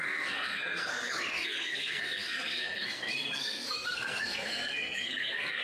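Several caged white-rumped shamas (murai batu) singing at once at a songbird contest, a dense unbroken chorus of rapid, overlapping phrases.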